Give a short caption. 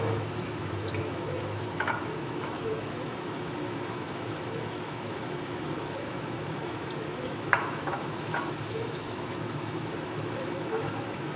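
Sweet potato slices frying in hot oil in a pan, a steady sizzle.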